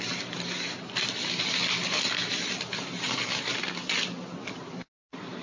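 Parcel packaging crinkling and rustling as it is torn and pulled open by hand, with irregular crackles; it cuts off suddenly about four and a half seconds in.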